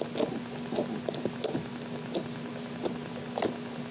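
Small, irregular clicks and pops of yellow glitter slime being folded and pressed with the fingertips, a few of them louder than the rest. A faint steady hum runs underneath.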